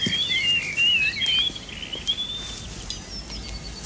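Songbird singing a warbling phrase for about two seconds, followed by a few thinner, higher notes.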